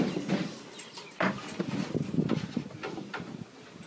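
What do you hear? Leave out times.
A few sharp knocks.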